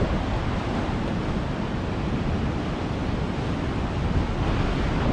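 Heavy surf breaking against the foot of a sea cliff, a steady roar, with wind buffeting the microphone.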